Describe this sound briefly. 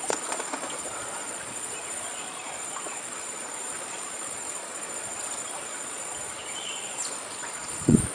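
Insects chirring in the forest: a steady high-pitched trill.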